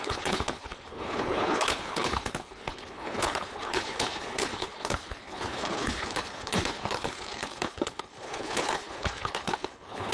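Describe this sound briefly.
Aerial fireworks bursting in a continuous barrage.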